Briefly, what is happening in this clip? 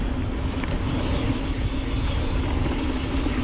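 Mountain bike on a fast, steep downhill run down a dirt trail: wind rushes over the action-camera microphone, and the tyres and frame rattle over the rough ground.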